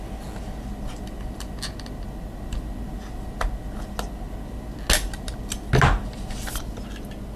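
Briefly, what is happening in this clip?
Trading-card packs, cards and plastic holders being handled on a table.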